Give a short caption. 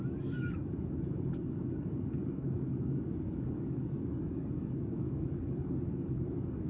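Steady cabin noise of a Boeing 737 airliner in descent, heard from a seat over the wing: engine and airflow noise, heaviest in the low range and even in level.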